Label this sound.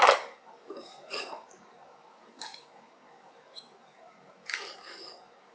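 kitchen utensils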